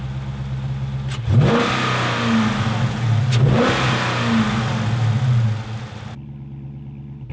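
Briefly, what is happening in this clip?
A 2016 Dodge Charger R/T Scat Pack's naturally aspirated 6.4 L Hemi V8 fires up with a loud flare and settles to a steady idle.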